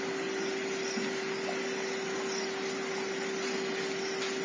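A steady, even hiss with one constant low-pitched hum running under it. A few faint, short high chirps come and go.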